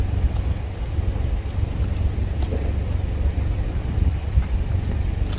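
A steady low rumble, with a few faint clicks.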